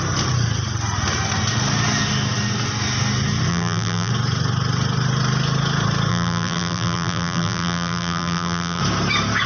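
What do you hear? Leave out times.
A vehicle's engine running as it drives slowly, heard from inside the vehicle: a steady low drone whose pitch steps up and down several times as it speeds up and eases off.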